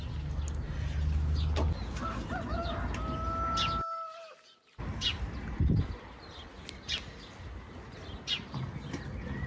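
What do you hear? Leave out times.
Chickens clucking and calling with small birds chirping, across several short cuts between scenes.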